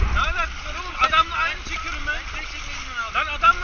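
Indistinct calls from the raft crew over a steady noise of river water, with wind rumbling on the camera's microphone, strongest at the start.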